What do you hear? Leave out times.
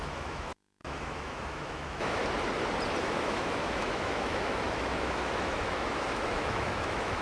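A fast mountain river flowing over a stony bed.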